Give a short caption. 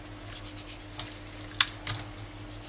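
Hands salting and turning raw hake loins in a stainless-steel colander: scattered light taps and clicks of fingers and fish against the metal, over a faint steady hum.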